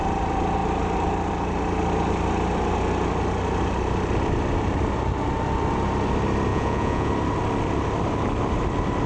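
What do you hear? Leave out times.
Single-cylinder 270 cc four-stroke kart engine running hard on a lap.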